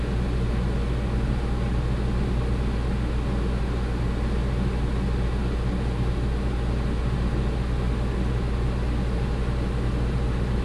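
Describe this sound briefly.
Steady low machine hum with an even rushing, airy noise that holds unchanged throughout.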